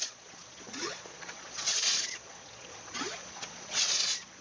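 Bamboo water gun squirting a jet of water three times, about two seconds apart, each a short hissing spray. Between spurts there are short rising squeaks as the plunger is drawn back through the bamboo tube to refill.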